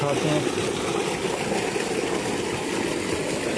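Solar-powered tube well's electric motor and centrifugal pump running at a steady, even level.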